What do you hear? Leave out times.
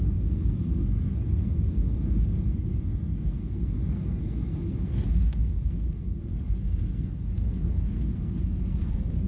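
Cabin noise of a Boeing 737-800 landing: a loud, steady, low rumble from the engines and airflow.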